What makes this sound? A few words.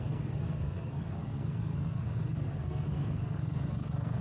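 rumble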